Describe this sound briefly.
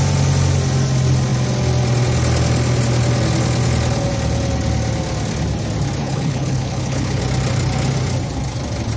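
A large machine engine running steadily at a constant speed, a low drone with no breaks.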